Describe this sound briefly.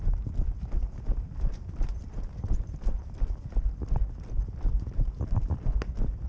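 Hoofbeats of a ridden horse on a sandy dirt trail, in a quick, steady rhythm.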